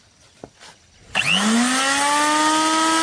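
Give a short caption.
Wood being chopped with a blade.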